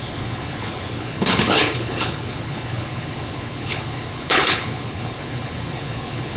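Aluminium lid of a biryani pot handled with metallic clatters: it rattles against the pot as it is taken off about one and a half seconds in, then lands on the steel gas stove with one sharp clank about halfway through.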